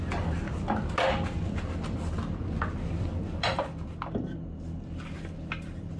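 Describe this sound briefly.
Clear plastic parts of a Hamilton Beach food processor being handled and wiped in a stainless steel sink: scattered knocks and clunks of plastic.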